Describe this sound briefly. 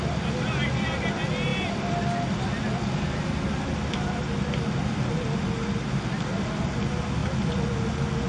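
Steady low rumble of outdoor background noise, with faint, indistinct voices of players calling across a cricket field.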